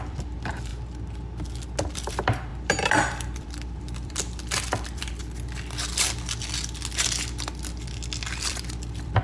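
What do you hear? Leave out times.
A yellow onion being trimmed and peeled by hand: its dry, papery skin crackles and tears, with scattered sharp knocks of the knife and onion on a wooden cutting board.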